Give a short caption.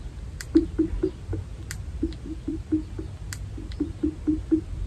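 Lemon juice glugging out of an upside-down plastic bottle into a gallon water bottle: faint, irregular glugs in quick runs, with occasional small clicks.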